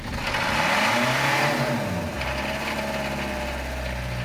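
Citroën C25 van engine that has just caught after a reluctant hot-wired start revs up and back down once, then settles into a steady idle a little after two seconds in.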